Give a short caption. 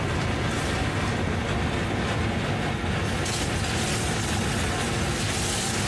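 Clams cooking in a wok of boiling broth on a gas burner: a steady, loud bubbling and hissing.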